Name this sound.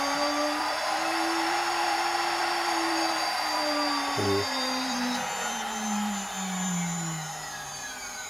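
spindle motor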